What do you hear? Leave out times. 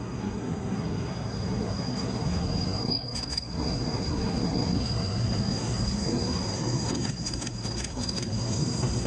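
New York City subway train on an elevated curve, its steel wheels squealing in thin, steady high tones over a rumble and clatter of wheels on rail.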